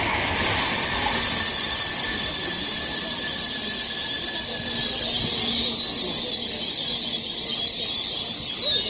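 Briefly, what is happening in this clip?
Tokaido Shinkansen bullet train pulling into the station.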